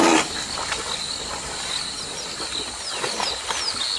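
A loud drawn-out cry stops about half a second in. Then comes a low outdoor background with a few faint high chirps.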